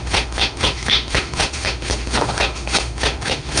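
A tarot deck being shuffled overhand, packets of cards flicked from one hand onto the other in a steady patter of about four soft clicks a second.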